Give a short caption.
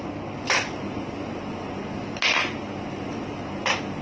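A few short, sharp clicks and taps from handling an eyeshadow palette and makeup brush.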